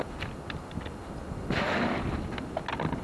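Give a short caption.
Plastic sap buckets being handled and feet shifting in dry leaf litter.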